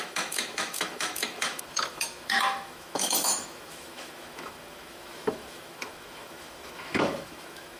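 Metal clicks and clinks as the cast-iron headstock of an Atlas Craftsman lathe is worked loose from the lathe bed. A quick, even run of sharp clicks is followed by two louder metallic clatters a few seconds in, then sparse knocks and one heavier knock near the end as the headstock comes off the bed.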